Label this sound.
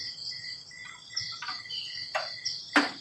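insects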